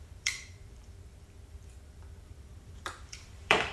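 A few short, crisp rustles and taps of cardstock cutouts being handled on a cutting mat, the loudest just before the end.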